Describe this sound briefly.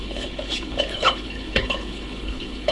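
Squeezed bitter gourd pieces being moved by hand from an enamel pot onto a glass plate: scattered, irregular light clinks and taps of the enamel pot and glass plate.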